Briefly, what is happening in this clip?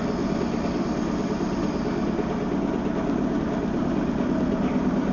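ER2T electric multiple unit standing at the platform, its on-board auxiliary machinery running with a steady hum.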